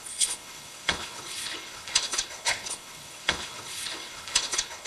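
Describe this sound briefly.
Scattered light knocks and clinks, a dozen or so at irregular intervals, some with a short high ring, from cups, plates and other things being handled on a set coffee table.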